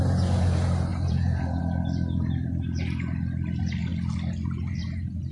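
A motor vehicle's engine running with a steady low hum that slowly fades toward the end, with a brief rush of noise about half a second in.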